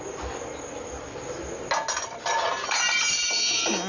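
Metal cookware clinking and clattering as a tawa griddle is set on a gas stove: a couple of sharp clinks about two seconds in, then a longer, ringing clatter.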